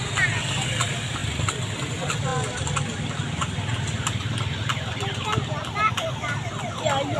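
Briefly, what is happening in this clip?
Ride in a horse-drawn cart through street traffic: a steady background of motorcycle and car engines, with many small clicks and knocks from the moving cart and the horse's hooves, and voices now and then.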